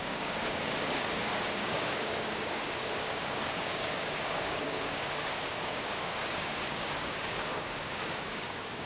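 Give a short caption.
Waves and rushing surf with wind buffeting the microphone.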